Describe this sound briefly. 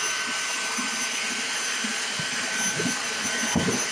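Vacuum cleaner running steadily on carpet, its motor giving a constant whine.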